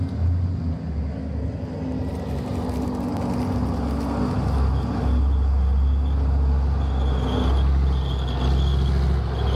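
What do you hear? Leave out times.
Armoured military vehicles' engines running loud and steady as they drive on a dirt track, with a deep drone.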